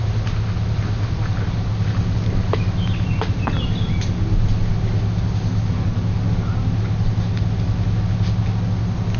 La Spezia province, Cinque Terre national park - trail 6 towards Volastra
on a mountain trail towards Volastra. hikers passing by occasionally. diesel engine of a ferry coming from the sea far away.
La Spezia, Italy, 5 September 2014